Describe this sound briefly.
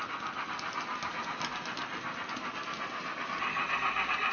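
Model steam locomotive sound: the Wheeltappers sound project on an ESU LokSound micro decoder, played through the OO-gauge GWR 15XX pannier tank's built-in speaker, gives an even, steady rhythm of exhaust chuffs as the engine hauls a train of wagons.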